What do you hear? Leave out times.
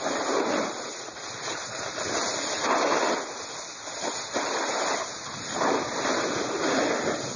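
Continuous hiss and scrape of a snowboard sliding over spring snow, mixed with wind rushing over the microphone.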